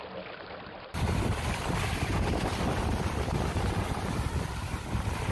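Wind buffeting the microphone over choppy water, with waves washing; it starts suddenly about a second in, after a brief quieter stretch.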